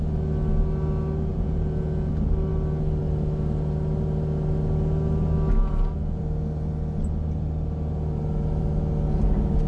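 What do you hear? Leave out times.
Engine of a piece of heavy land-clearing equipment running steadily, with a low rumble.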